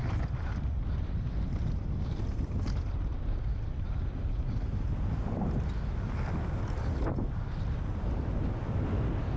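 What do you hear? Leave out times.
Wind buffeting the microphone during a fast mountain bike descent on a dry trail, over a steady low rumble from the ride.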